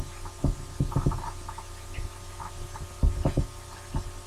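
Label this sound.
mouse wheel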